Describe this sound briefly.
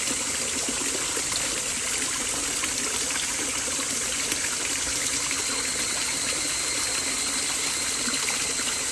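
Steady sound of flowing water, a stream trickling and gushing without a break.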